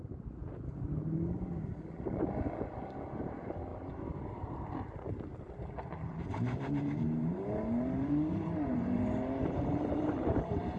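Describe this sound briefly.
Audi RS6 twin-turbo V8 through an Akrapovič exhaust accelerating hard away, its revs climbing and dropping again with each upshift, with a few sharp exhaust pops. Wind buffets the microphone.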